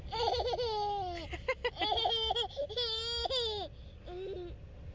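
A toddler laughing in high-pitched peals for about four seconds, followed by a few short vocal sounds near the end.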